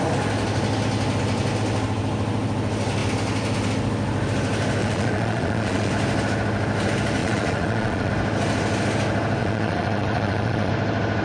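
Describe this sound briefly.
A motor-driven machine cutting in and out several times, its pitch sliding as it starts and stops.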